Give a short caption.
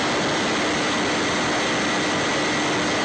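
Bixler 3 RC plane's electric motor and propeller running in flight, recorded by the onboard camera, with a steady hum under loud wind rush.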